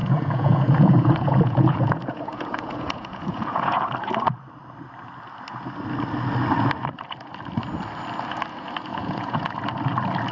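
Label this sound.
underwater water noise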